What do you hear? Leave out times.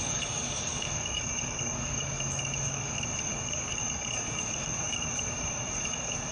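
Crickets trilling steadily at a high pitch.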